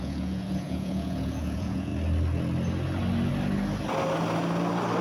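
A steady, low engine hum, as of a motor running, that gets louder from about four seconds in.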